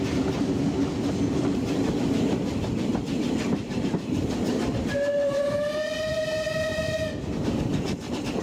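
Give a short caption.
Heritage steam train running, heard from a carriage window: wheel clatter over the rail joints and rushing air over a steady low drone.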